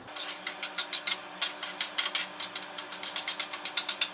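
Metal spoon clicking and scraping rapidly against a steel kadai, about seven strokes a second, as masala is worked into a paste in the pan.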